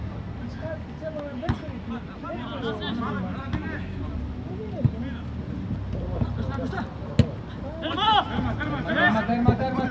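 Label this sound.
football match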